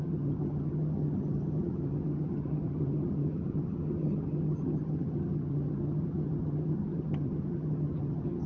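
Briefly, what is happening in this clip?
Steady, even roar of a Boeing 737 MAX 9 in flight, heard from inside the cabin: engine and airflow noise, strongest low down and unchanging in level.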